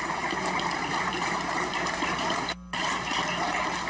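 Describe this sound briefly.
A large audience applauding in a high-ceilinged hall: first scattered clapping.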